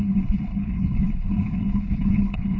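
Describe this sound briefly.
Steady outdoor wind-and-water noise with a low hum on the nest-cam microphone.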